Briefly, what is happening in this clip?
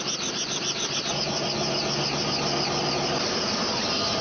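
A helicopter's engine and rotor running, loud and steady, with a fast regular pulsing in the upper range.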